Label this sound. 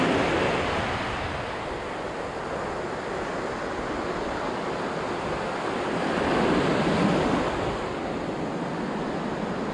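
surf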